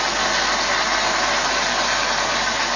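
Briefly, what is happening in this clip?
Whipped-cream aerosol can spraying with a steady hiss as the cream streams out.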